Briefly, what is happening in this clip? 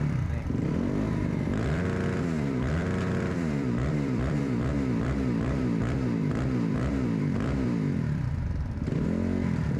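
Supermoto motorcycle engine revved against its newly enabled CDI rev limiter.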